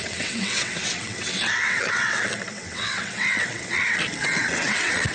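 Birds calling outdoors: a string of short calls, about two a second, from about a second in. A single sharp thump comes near the end.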